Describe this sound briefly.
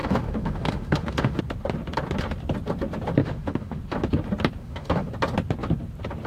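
Raindrops pattering on a car's windshield and roof, heard from inside the parked car.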